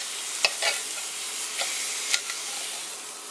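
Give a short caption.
T-bone steak sizzling steadily in a cast-iron grill pan.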